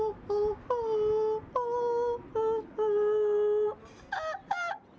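A high voice singing a run of held notes, all close to one pitch, each scooping slightly down as it starts. About four seconds in it stops, and two short, wavering higher cries follow.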